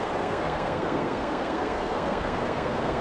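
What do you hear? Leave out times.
A steady rush of flowing river water.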